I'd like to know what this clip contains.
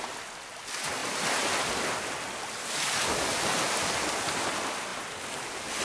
Waves recorded using Zoom H6